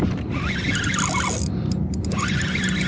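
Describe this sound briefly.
Fishing reel being cranked in repeated spells, its gears whirring and scraping, as a hooked fluke is reeled in.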